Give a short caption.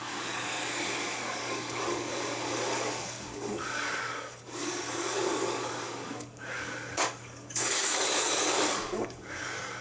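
A latex balloon being blown up by mouth: about five long breaths pushed into it one after another, with short pauses for air between them and a few sharp clicks. It is being inflated to bursting point.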